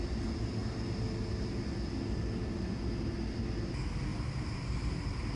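Cabin noise inside an Airbus A220-300 taxiing onto the runway: a steady low rumble with a constant high whine from its Pratt & Whitney PW1500G geared turbofan engines at taxi power.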